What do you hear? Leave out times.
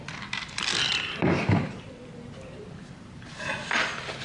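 Kitchenware being handled: several irregular knocks and clatters of dishes and utensils.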